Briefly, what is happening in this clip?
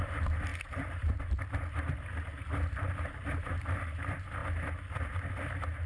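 Rushing, splashing water of a breaking wave pouring over a surfboard-mounted GoPro, with a heavy low rumble.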